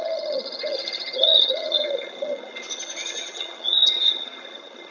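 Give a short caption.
Several birds calling.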